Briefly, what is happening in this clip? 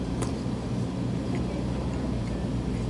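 Steady low machine hum in a small room.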